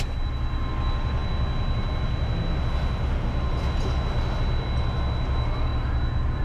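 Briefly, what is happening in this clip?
Front-load garbage truck's diesel engine running with a hydraulic whine while the ejector blade is cycled back.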